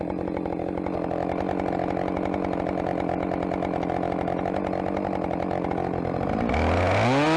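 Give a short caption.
Husqvarna 572 XPG chainsaw idling.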